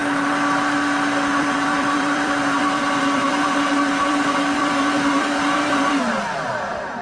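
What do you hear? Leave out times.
Countertop blender running, puréeing fruit, leafy greens and a little water into a smoothie.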